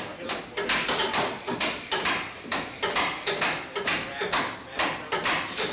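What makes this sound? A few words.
hammer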